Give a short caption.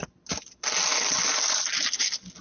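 Foil wrapper of a Topps Chrome Mini trading-card pack crinkling and tearing as it is ripped open by hand.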